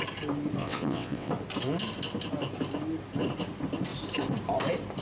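Handmade wooden drawers being slid into and knocked against the compartments of a traditional wooden multi-drawer cabinet, making a run of irregular light wooden knocks and clicks.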